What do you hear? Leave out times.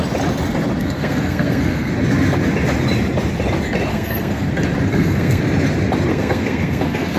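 Freight train of covered hopper cars rolling past close by: a steady, loud noise of steel wheels running on the rails.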